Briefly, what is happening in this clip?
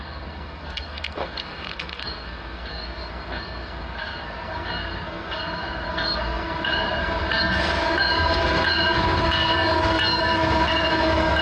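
Canadian Pacific diesel freight train approaching and passing at speed.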